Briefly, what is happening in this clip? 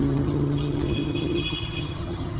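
City street traffic: a steady low rumble of passing vehicles.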